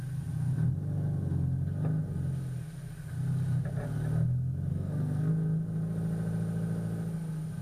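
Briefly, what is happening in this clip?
Subaru Impreza STI's turbocharged flat-four running through an A.R.T. titanium aftermarket exhaust.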